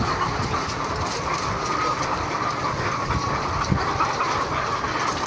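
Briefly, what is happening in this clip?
Steady, dense din of many caged white laying hens calling at once in a battery-cage layer house, with many small clicks running through it.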